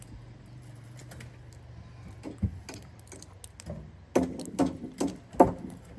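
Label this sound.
wood knocking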